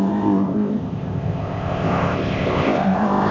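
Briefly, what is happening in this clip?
Rally car engines revving hard as the cars accelerate past.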